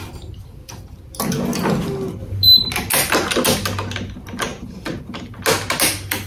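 Sharp clicks and clacks of string clamps and the stringing machine's tensioner as a racquet string is pulled to tension and clamped, in two quick groups of about three. A short high beep sounds twice.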